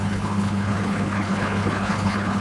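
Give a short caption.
A steady low hum with faint background hiss, unchanging throughout: room tone. There is no distinct sipping or glass sound.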